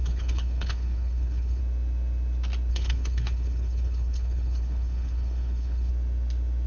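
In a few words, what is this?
computer keyboard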